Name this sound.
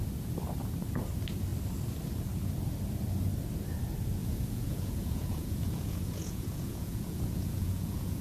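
flashlight switch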